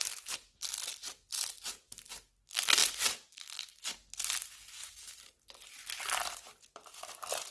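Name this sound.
slime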